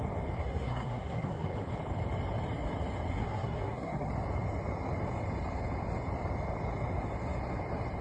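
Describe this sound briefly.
Homemade metal-melting furnace running at full fire while melting aluminum scrap: the burner and flames make a loud, steady rushing noise that never lets up.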